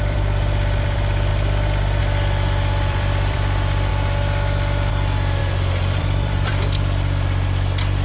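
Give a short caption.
Ventrac 4500Y articulated tractor's engine running as the tractor is driven along.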